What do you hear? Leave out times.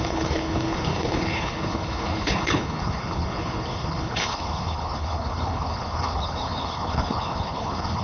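Insects chirring steadily in the evening.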